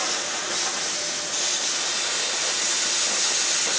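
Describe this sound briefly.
Titanium Plasma 45 plasma cutter cutting through steel plate: a loud, steady hiss of the plasma arc and its compressed air.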